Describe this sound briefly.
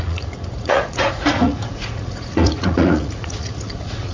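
A Pomeranian mother licking her newborn puppies: short, irregular bursts of wet licking and slurping.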